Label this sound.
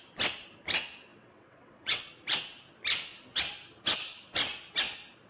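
parrot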